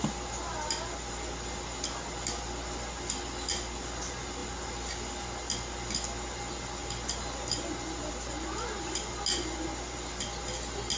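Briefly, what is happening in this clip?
Metal utensils clinking and scraping against a ceramic plate as instant pancit canton noodles are tossed and mixed with their seasoning.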